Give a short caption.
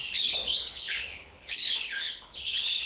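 A flock of lovebirds chattering with high-pitched squawks and chirps almost without pause, with wing flaps as they fly down to the food dishes.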